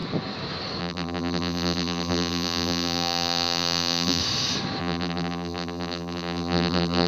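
D10H diesel-hydraulic locomotive with its Caterpillar engine running, with a faint steady whine. A hiss rises about one and a half seconds in and cuts off suddenly about four and a half seconds in.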